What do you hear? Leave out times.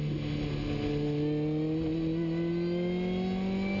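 Supercharged Opel Speedster engine heard from inside the cabin under hard acceleration: the revs climb and drop sharply at each gear change.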